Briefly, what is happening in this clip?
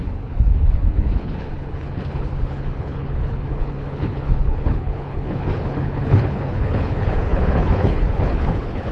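BR Class 25 diesel locomotive running slowly past at close range, its Sulzer six-cylinder diesel engine holding a steady note, with wheels clicking over the rail joints.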